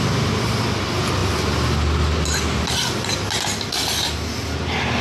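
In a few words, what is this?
cutlery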